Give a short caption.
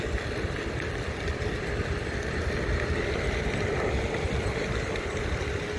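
Onewheel XR electric hub motor and its tyre rolling over asphalt while the board is ridden: a steady hum with a fainter, higher whine that drifts a little in pitch.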